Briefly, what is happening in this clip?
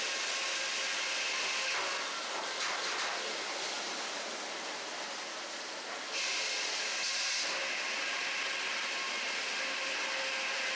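Sawmill headsaw and log carriage running, heard from inside the sawyer's cab.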